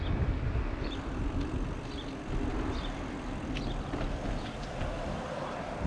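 Wind rumble and tyre and road noise on a GoPro carried on a moving bicycle, with scattered light clicks and rattles.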